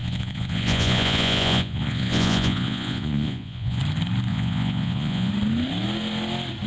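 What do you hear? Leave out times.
Mud truck engine revving hard over and over, its pitch climbing and dropping as the truck charges through a mud pit.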